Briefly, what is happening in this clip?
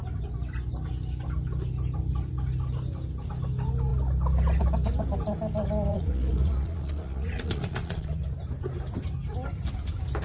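Birds in a coop of Brahma chickens and pigeons: quick high chirps keep coming, with wings flapping and a few lower calls, over a steady low rumble.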